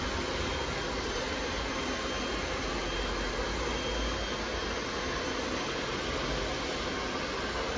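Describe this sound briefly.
Steady loud rushing noise of blown air.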